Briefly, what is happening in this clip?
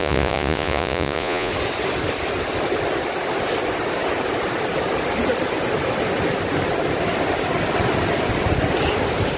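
Fast-flowing mountain river rushing over rocks and small rapids: a steady, even rush of water.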